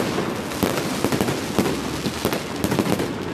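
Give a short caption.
Fireworks display.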